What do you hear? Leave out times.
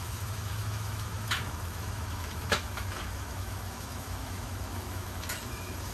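Onions, zucchini and mushrooms sizzling steadily on a hot Blackstone flat-top griddle. A metal spatula and fork click and scrape against the steel surface now and then.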